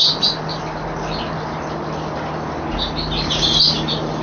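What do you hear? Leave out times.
Small finches chirping in short, high calls.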